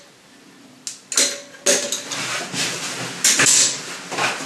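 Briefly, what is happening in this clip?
Caulking gun handled and squeezed against a tiled wall: a series of clicks, knocks and short rustles.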